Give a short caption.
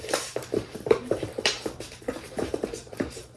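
A long-haired cat's paws and claws scrabbling and tapping on a wooden floor as it pounces and twists after a ribbon wand toy: a rapid, irregular run of light taps and scratches.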